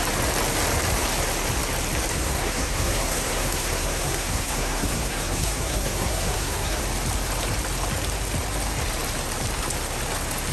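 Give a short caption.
Steady downpour of rain falling and pattering on the ground and surfaces.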